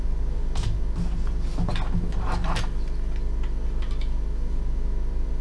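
Light clicks and rustles as the circuit boards and housing of a disassembled aircraft exhaust-gas-temperature gauge are handled, several in the first three seconds and a couple more about four seconds in, over a steady low hum.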